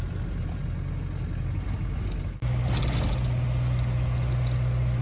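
Land Rover Defender's turbo-diesel engine heard from inside the cab, driving along, then after an abrupt cut about halfway through held at high revs in a steady drone while climbing a steep lane. The engine is tired, with compression way down.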